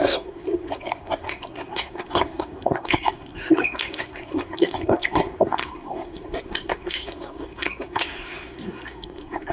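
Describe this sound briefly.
A person eating rice and fried chicken by hand, close to the microphone: irregular chewing and crunching with many short wet mouth clicks, mixed with the soft squish of fingers working the rice on the plate.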